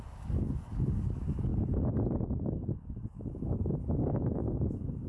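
Wind buffeting the microphone in a steady low rumble. Through it, from about one and a half seconds in, comes a patter of footfalls as a small flock of sheep and a person walk across the grass.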